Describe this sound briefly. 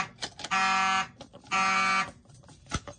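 Several fire alarm mechanical horns sounding together with a harsh buzz, in the temporal-3 evacuation pattern.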